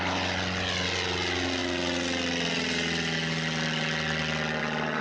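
Van's RV-4 light aircraft making a low pass overhead, its piston engine and propeller running loud and steady, with the pitch sliding slightly lower as it goes by.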